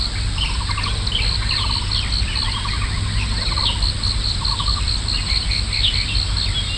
吳江村, Fuli Township - Birdsong
Birdsong, Traffic Sound
Hualien County, Taiwan, 9 October 2014